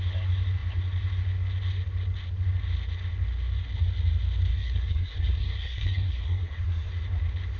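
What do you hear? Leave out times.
Motorboat running steadily under way: a constant low rumble with wind buffeting the microphone.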